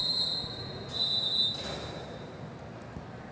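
Referee's whistle blown twice in a large hall, a one-second blast followed by a shorter one, as an official timeout is called.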